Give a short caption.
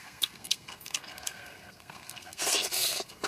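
Close-up eating sounds: boiled chicken pulled apart by hand, with scattered wet clicks and small tearing noises.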